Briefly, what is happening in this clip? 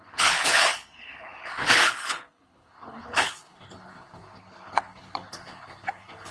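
Small steel latch parts hung on wire are worked in a steaming chemical dipping tank.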